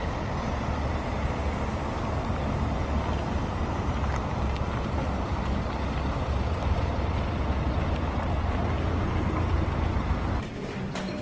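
Police cars' engines running, a steady low rumble with no siren. It cuts off about a second before the end and a few light clicks follow.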